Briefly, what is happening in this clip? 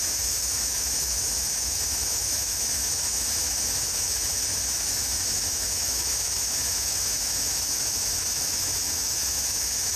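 Steady chorus of summer cicadas, an even high-pitched hiss that never changes, with a low rumble underneath.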